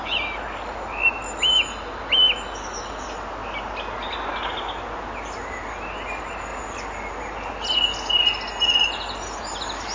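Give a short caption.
Several songbirds singing in short chirps, rapid trills and down-slurred notes, over a steady background hiss.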